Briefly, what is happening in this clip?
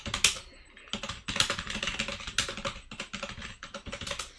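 Typing on a computer keyboard.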